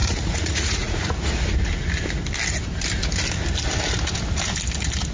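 Rustling and crinkling of a rucksack and plastic packets as a hand rummages through them, in short irregular clicks and scrapes.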